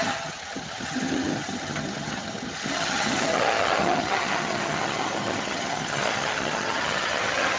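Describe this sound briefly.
Homemade mini tractor's engine running under load as it pushes snow with a front blade, its pitch rising and falling with the throttle.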